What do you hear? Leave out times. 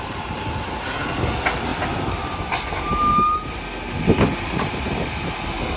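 Volvo side-loading garbage truck's diesel engine running as it pulls up and works its automated bin-lifting arm, with a brief air-brake hiss and heavy clunks.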